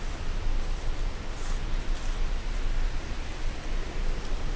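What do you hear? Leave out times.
Wind buffeting the microphone: a rumbling rush that rises and falls in uneven gusts.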